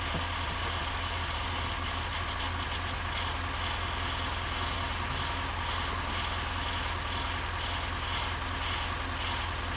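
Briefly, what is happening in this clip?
An engine idling steadily with a low, even drone. Straw rustles faintly as a big straw bale is shoved along the barn floor.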